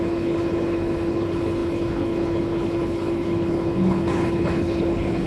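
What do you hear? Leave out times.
Luas tram heard from inside: a steady electrical hum while it stands still.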